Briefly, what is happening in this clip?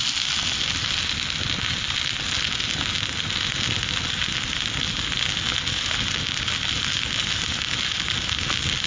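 Oil in a cast-iron skillet over a wood fire, with the fire crackling quietly.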